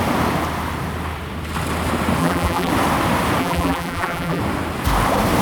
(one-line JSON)
{"title": "台1線, Fangshan Township, Pingtung County - Wave crash", "date": "2018-04-24 10:19:00", "description": "On the beach, traffic sound, Sound of the waves, Wave crash\nZoom H2N MS+ XY", "latitude": "22.24", "longitude": "120.67", "altitude": "2", "timezone": "Asia/Taipei"}